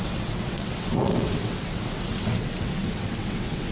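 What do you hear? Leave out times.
Food sizzling on a hot griddle.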